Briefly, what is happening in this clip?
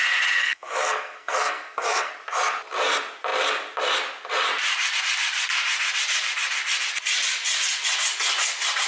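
A wooden knife handle clamped in a vise being hand-sanded.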